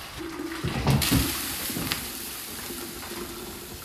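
Hot milk with yerba mate poured from an aluminium pot through a metal strainer into a kettle. The pour makes a steady splashing trickle that starts about half a second in, just after a few knocks of the spoon against the pot.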